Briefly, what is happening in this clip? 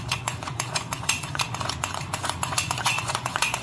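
Metal spoon rapidly and steadily clicking against the inside of a cup as it whips instant coffee, sugar and a little hot water into a thick paste: the hand-beating that turns the mixture light and frothy.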